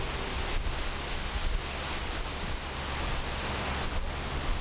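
Gusting wind noise on the microphone over the steady low hum of a widebeam canal boat's engine under way.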